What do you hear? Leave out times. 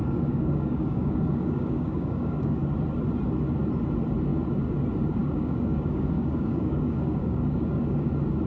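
Steady cabin noise of a Boeing 737 jet airliner heard from inside the cabin: a constant, deep engine and air rush that holds at one level throughout.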